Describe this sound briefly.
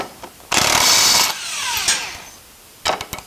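Impact wrench spinning a 19 mm rear engine mount bolt loose, in three bursts, each whine falling in pitch as the tool spins down.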